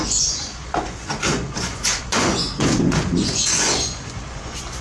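Plastic clicks, knocks and short scrapes from an Electrolux clothes dryer's front control panel being pushed back into place and its timer knob being handled.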